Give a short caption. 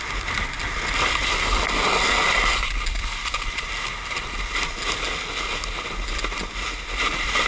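Snowboard sliding and scraping over snow, a steady hiss that swells into louder scrapes on the turns.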